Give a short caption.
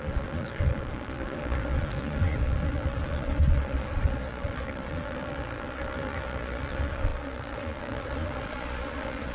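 Wild bees buzzing around their nest holes, a steady hum of several overlapping tones.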